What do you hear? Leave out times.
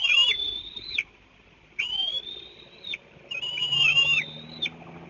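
Bald eagles at the nest calling.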